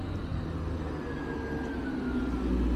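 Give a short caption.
A distant siren wailing slowly up and down over a loud, uneven low rumble.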